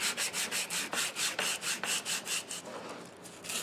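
Sandpaper rubbed by hand back and forth over the heavily pitted steel jaw of large Channellock tongue-and-groove pliers, in quick scratchy strokes about five a second. The strokes ease briefly about three seconds in.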